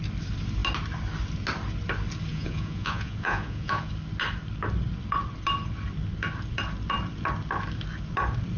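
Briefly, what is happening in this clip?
Wooden spoon tapping and scraping against a ceramic bowl as raw rice is spooned into a pan of frying dolma filling, with a faint sizzle from the pan underneath.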